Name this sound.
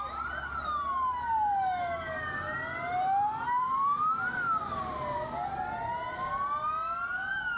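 fire truck siren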